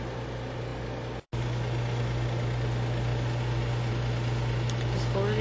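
Steady rushing of a lampworking torch flame melting glass for beads, over a constant low hum. The sound cuts out for an instant a little under one and a half seconds in, and a voice starts near the end.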